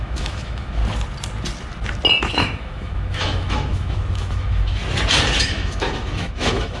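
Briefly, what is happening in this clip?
Steel farm gate panels clinking and rattling now and then as they are moved by hand, with a steady low hum underneath.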